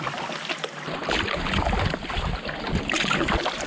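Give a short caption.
Canoe paddling on calm water: splashing and dripping from the paddle strokes, with water lapping at the hull and many small splashes and knocks.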